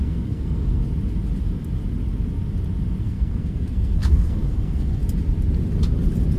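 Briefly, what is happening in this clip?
Airbus A319 cabin noise on landing.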